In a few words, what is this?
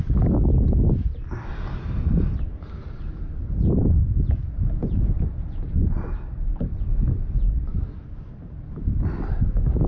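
wind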